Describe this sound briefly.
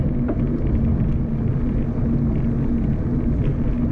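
Wind buffeting the microphone of an action camera on a moving bicycle, a steady low rumble mixed with road and tyre noise.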